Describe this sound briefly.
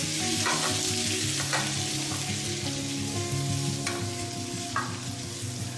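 Hot oil still sizzling in a nonstick wok as fried shrimp are scraped out of it with a spatula, with four sharp clicks of the spatula on the pan and shrimp dropping into a ceramic bowl.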